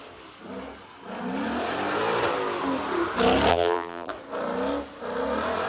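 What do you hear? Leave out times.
Ford Mustang V8 revving hard, over and over, as the car spins donuts. The engine pitch climbs and falls repeatedly, with a few sharp cracks along the way.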